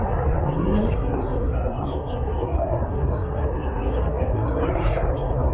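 Outdoor pasture ambience: a steady low rumble of wind on the microphone, with faint scattered bird chirps and calls.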